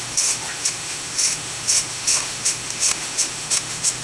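Thinning scissors snipping through a dog's long ear hair: a quick run of short, crisp snips, about two or three a second, coming faster near the end.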